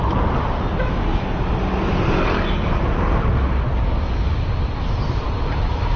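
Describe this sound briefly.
Steady rush of wind on the microphone and road traffic noise from passing cars while cycling in city traffic.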